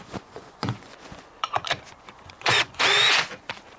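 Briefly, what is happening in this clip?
Cordless drill/driver driving screws into the pre-fitted quick-fit fittings that join the laminated cabinet panels, its clutch set at 14 so it does not over-tighten.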